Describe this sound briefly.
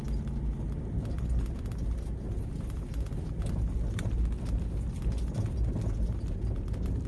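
Land Rover Freelander driving along a rough off-road lane: a steady, low engine note with frequent knocks and rattles from the body and suspension over the bumps.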